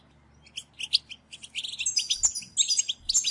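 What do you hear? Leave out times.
Several European goldfinches giving rapid, overlapping twittering calls, the group 'batbata' chatter, with only brief lulls.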